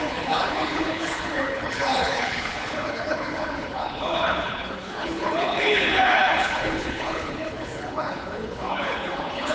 Campolide, Portugal - Jogo da bola
Jogo de futebol gravado no campo do Liberdade Atlético Clube, no Bairro da Liberdade, Lisboa.
25 October 2014, 17:52